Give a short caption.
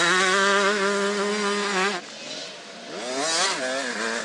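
Small two-stroke mini motocross bikes ridden hard through a corner, each engine held at a high, steady pitch with a warbling note.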